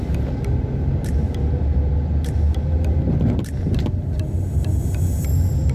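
Car engine and road noise heard inside the cabin while driving, a steady low rumble with a few light clicks.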